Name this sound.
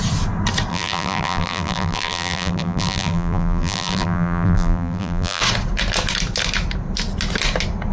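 paper sachets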